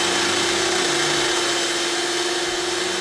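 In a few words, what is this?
vacuum cleaner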